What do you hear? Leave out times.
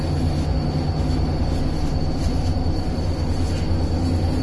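Steady low drone of ship's machinery, a stack of constant hum tones with a thin high whine above it, and a few faint light clicks from handling the hydraulic valve block.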